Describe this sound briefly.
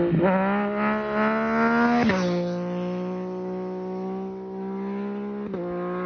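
2022 Yamaha MT-09 SP's three-cylinder engine through a Spark exhaust with no dB killer, accelerating hard up through the gears.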